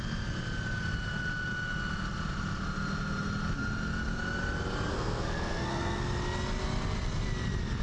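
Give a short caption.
1999 Honda VFR800's V4 engine running hard on the track, under heavy wind rush on the microphone.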